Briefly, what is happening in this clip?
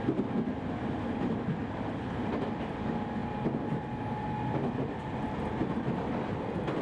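JR East E501 series electric train running, heard from inside the passenger car: a steady rumble of wheels on rail.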